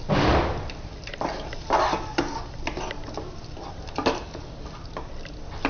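A spatula stirring milk and corn in a nonstick wok. It makes wet scraping strokes against the pan about every two seconds, with small clicks and knocks between them.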